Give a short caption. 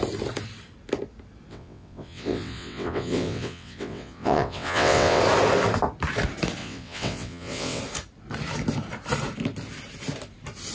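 Cardstock being handled on a scoring board: scraping and rustling strokes as the sheet is scored, folded and creased by hand.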